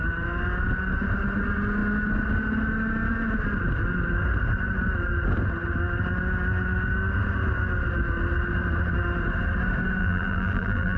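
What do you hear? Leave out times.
Rotax Max 125cc two-stroke kart engine at racing speed, heard from on board, its pitch climbing along the straights and dropping as it comes off the throttle for corners, several times over.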